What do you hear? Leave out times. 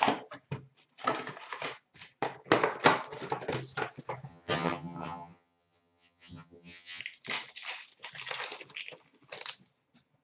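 Hands tearing open a 2016-17 Upper Deck SP Authentic hockey card box and its card packs.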